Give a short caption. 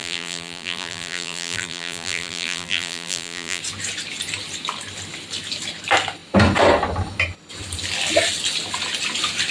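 Kitchen tap running into a stainless steel sink full of plum tomatoes as hands rinse and rub them under the stream.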